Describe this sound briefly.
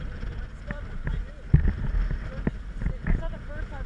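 Sailing catamaran under way at sea: steady wind rumble on the microphone and water rushing past the hulls, with occasional knocks.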